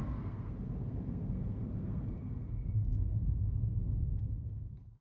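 Road and tyre noise of a car driving, heard from inside the cabin as a steady low rumble. It grows louder and heavier about three seconds in, then cuts off abruptly near the end.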